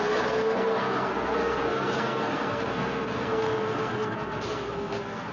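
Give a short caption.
Road-construction machine's diesel engine running steadily.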